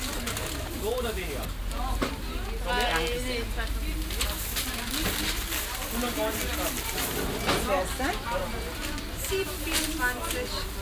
refrath, markplatz, wochenmarkt, gemüsestand
morgens am markt - gemueseverkäufer und kunden, papiertüten und kleingeld
soundmap nrw
social ambiences - topographic field recordings